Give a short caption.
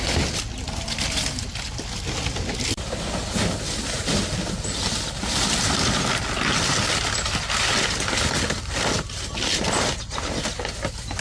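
Fan palm leaves rustling and crackling in irregular bursts as they are handled and tied onto a bamboo rail.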